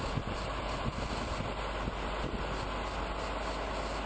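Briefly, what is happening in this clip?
Caterpillar AP1055D asphalt paver's diesel engine running steadily at idle, a loud, even rumble.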